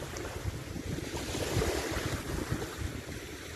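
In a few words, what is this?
waves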